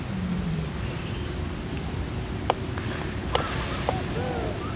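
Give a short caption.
Several short calls that rise and fall in pitch, mixed with scattered sharp clicks.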